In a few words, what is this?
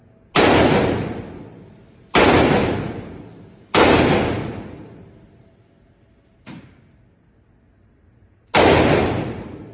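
gunshot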